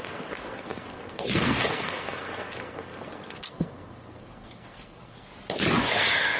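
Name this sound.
rifle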